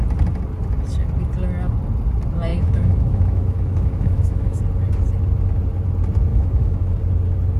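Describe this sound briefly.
Car driving on a road, heard from inside the cabin: a steady low rumble of engine and tyres.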